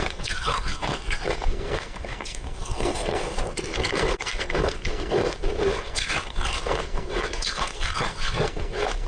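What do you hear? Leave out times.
Close-miked eating sounds: a person chewing crunchy food, a steady run of rapid crisp crunches and small clicks.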